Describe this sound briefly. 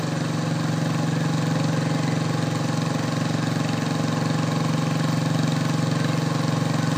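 Modified garden pulling tractor's engine idling steadily at one even pitch, with no revving.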